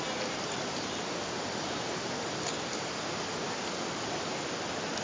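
Steady rushing of river water, with one faint short click a little past halfway.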